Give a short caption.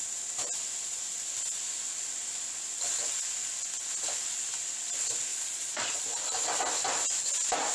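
Diced peppers and onion sizzling in a hot wok as fried chicken wings are added.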